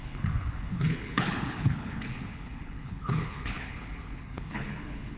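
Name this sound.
tennis ball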